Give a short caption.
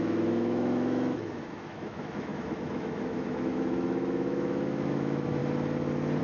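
Roush 427SR V8 in a Superformance MkIII Cobra roadster, heard from the passenger seat while driving.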